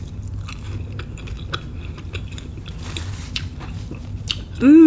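A person chewing a mouthful of spinach and watermelon salad, with soft, scattered crunchy clicks. Near the end comes a loud, appreciative hum that rises and then falls in pitch.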